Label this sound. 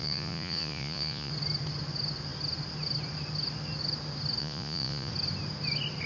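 insect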